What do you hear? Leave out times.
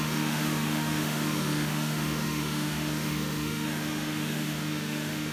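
McConnel Robocut tracked flail mower running under load, its engine and spinning flail head giving a steady, even-pitched hum over a rushing noise as it cuts dry grass and scrub. The sound eases slightly as the machine moves away.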